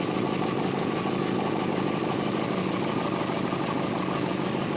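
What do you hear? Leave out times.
Scratch-built model four-cylinder vacuum (flame-licker) engine with alcohol burners, running steadily with a fast, even mechanical ticking.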